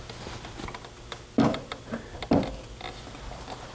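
Two short knocks about a second apart as the rack is set down onto the latches on the snowmobile's tunnel, with near silence around them.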